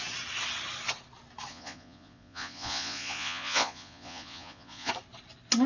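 Thick photo-book pages being turned by hand: two soft paper swishes with a few light taps. Near the end a person gives a short hum, the loudest sound.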